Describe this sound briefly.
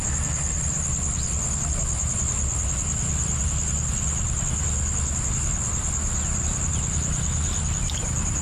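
Insect chorus: a continuous high-pitched trill with a faint even pulse, over a steady low rumble.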